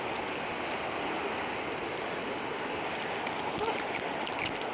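Steady rush of creek water flowing over riffles, with a few short clicks and a brief squeak about three and a half seconds in.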